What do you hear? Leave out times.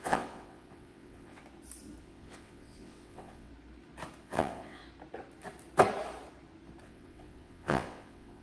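Scissors cutting into a cardboard box.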